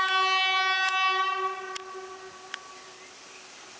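ET22 electric freight locomotive sounding its horn: one long single-pitched blast that holds for about two seconds, then fades away. A few sharp clicks come over it.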